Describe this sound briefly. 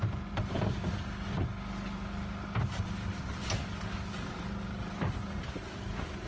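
Scattered clicks, knocks and rustles of a boat's bimini canvas, frame and lines being handled, over a steady low hum.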